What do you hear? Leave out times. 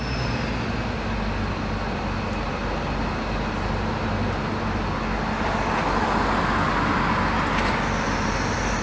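Junttan PM 23 LC piling rig running, its diesel engine and hydraulics giving a steady drone that swells louder a few times.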